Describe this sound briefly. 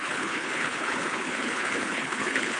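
N-gauge model commuter trains running on the layout track: a steady rushing whir of motors and wheels on the rails.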